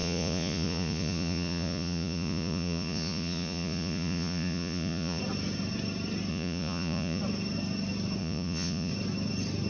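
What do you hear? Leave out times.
Steady outdoor background: a continuous low hum like a running engine, with two steady high-pitched whines above it and what sounds like voices talking.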